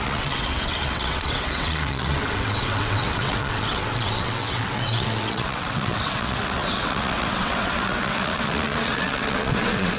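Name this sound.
diesel locomotive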